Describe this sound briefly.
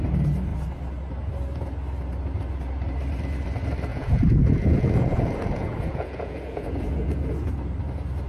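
A steady low rumble like a running engine.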